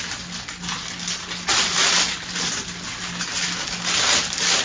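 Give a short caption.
Thin plastic packaging bag crinkling and rustling in irregular bursts as a garment is pulled out of it.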